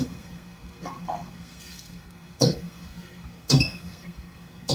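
A few faint ticks, then three sharp taps about a second apart: a pen stylus tapping the screen while writing by hand.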